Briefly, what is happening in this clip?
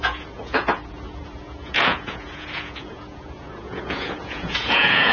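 Sharp clicks and knocks from fitting connectors onto coax cable ends with a hand tool.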